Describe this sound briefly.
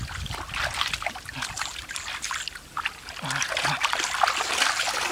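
Hands sloshing and splashing in shallow muddy water, scooping through the mud while feeling for catfish, in irregular bursts.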